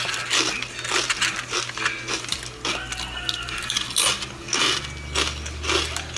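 A person chewing a mouthful of food close to the microphone, with soft, scattered crunches.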